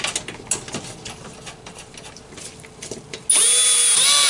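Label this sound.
cordless drill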